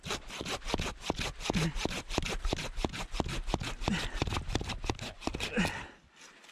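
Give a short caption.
A folding pruning saw with a curved, toothed blade cutting through a small log in quick, even back-and-forth strokes.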